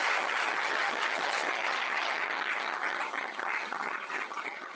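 Audience applauding at the end of a lecture, a dense clapping that thins out into scattered separate claps over the last couple of seconds.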